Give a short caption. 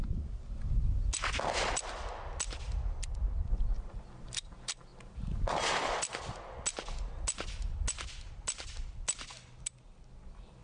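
Smith & Wesson Model 2206 .22 LR pistol firing through a suppressor.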